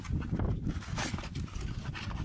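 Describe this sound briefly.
Unboxing handling noise: cardboard packaging scraping and rustling and hard plastic battery packs clicking as they are pulled from the box insert, over a low rumble of handling.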